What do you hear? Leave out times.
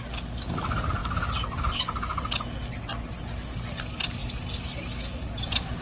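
Mixed aviary finches and small parakeets calling: sparse, short high chirps scattered throughout.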